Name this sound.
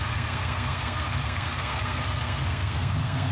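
car engine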